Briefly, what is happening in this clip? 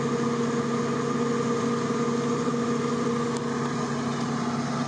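Nissan Patrol's engine revved hard while stuck in deep mud.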